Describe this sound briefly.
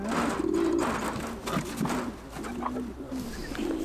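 Pigeons or doves cooing in a series of short, low hoots.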